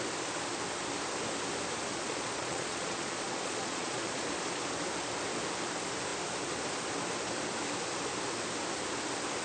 Königsheide, Südostallee, Berlin - ground water treatment plant
close up of the ground water treatment plant (Grundwasseraufbereitungsanlage) in Königsheide forest. Since a few years ground water quality gets worse because of the contamination of former industrial plants in surrounding areas. Extensive prevention infrastructure has been installed and must be operated permanently.
(Tascam DR-100 MKIII, Superlux SL502 ORTF)
Berlin, Germany